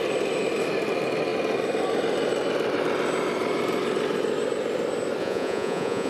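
A scale RC truck's sound module playing a diesel engine running steadily through its small speaker.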